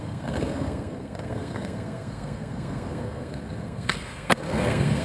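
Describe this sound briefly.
Skateboard wheels rolling over concrete, swelling and fading as the board rides up and down the ramps.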